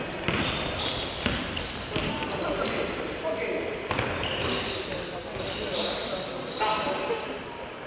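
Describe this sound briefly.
Indistinct voices with frequent knocks and short clinks throughout, in a busy room.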